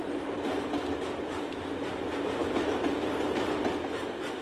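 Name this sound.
freight train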